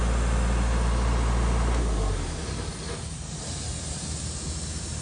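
LeRoi 185 CFM tow-behind air compressor's engine running and then shut off about two seconds in, with a steady hiss of compressed air that grows louder after the engine stops as the pressure bleeds down.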